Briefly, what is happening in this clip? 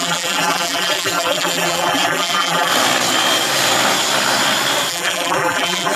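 Several radio-controlled model helicopters flying together overhead.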